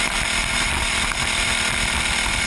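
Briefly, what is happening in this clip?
Youth racing kart's small engine running hard at high revs, heard close from on board the kart.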